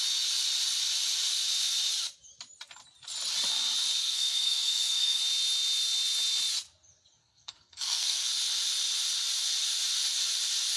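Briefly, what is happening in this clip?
Cordless electric ratchet whirring with a steady high whine as it spins bolts out.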